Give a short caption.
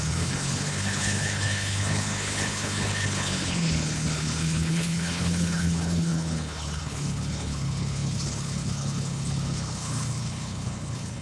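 Tuk-tuk (auto-rickshaw) engine heard from inside the passenger cab, running under way.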